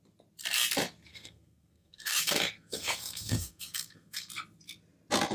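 A few short, crisp crunches and clicks of paper: a planner page being pressed back onto its discbound rings.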